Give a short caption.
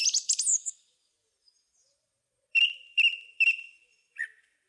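Songbird calling and singing in separate phrases.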